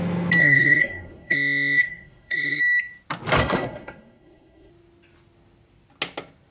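Microwave oven finishing: its running hum winds down, then three high beeps about a second apart. A loud clunk comes a little after three seconds in, and two short clicks near the end.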